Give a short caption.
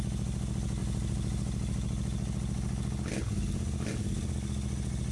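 Royal Enfield Interceptor 650's parallel-twin engine idling through an AEW TE 102 aftermarket exhaust with the dB killer removed. The throttle is blipped several times, up to about 4000 rpm, each rev rising and falling back to idle.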